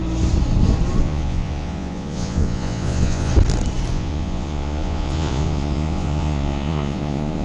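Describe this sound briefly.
Diesel farm tractor with a front loader running and driving closer.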